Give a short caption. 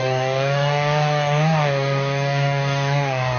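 Two-stroke chainsaw cutting through a large log, its engine pitch sagging and recovering again and again under load.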